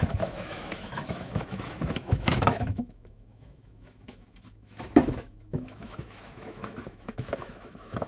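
Hands handling the box and packaging of a new carburetor: a run of rustles and clicks for about three seconds, then a pause, a single knock, and a few light taps.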